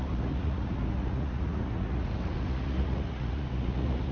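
Wind buffeting the microphone over the steady wash of rough surf breaking on the shore.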